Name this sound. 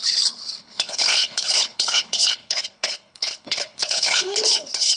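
fork and bowl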